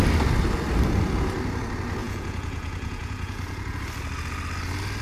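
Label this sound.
motorcycle engine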